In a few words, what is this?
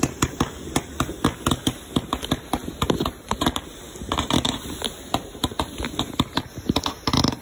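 fireworks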